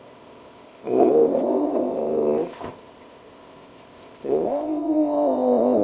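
Tortoiseshell cat giving two long, drawn-out growling yowls, each rising and then falling in pitch: the first about a second in, the second starting near the end and still going. It is an agitated cat's warning to back off.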